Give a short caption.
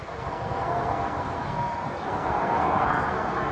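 Low fly-by of a Boeing C-17 Globemaster III military transport.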